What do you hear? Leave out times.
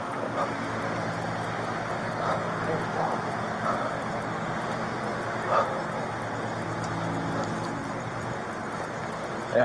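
Steady low hum of a running engine.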